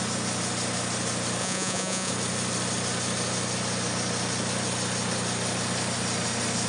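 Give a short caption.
Wood-Mizer LT15 Wide band sawmill running steadily, its engine under load as the blade cuts through a persimmon log.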